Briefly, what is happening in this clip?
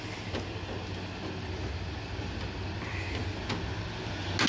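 Ratchet wrench on a long extension driving a tail-light screw back in, with scattered sharp clicks and knocks from the tool and the light housing.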